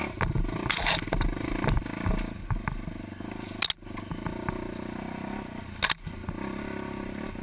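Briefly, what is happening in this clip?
Dirt bike engine revving up and down over and over as the bike is ridden hard along a rough trail, heard up close from a helmet-mounted camera.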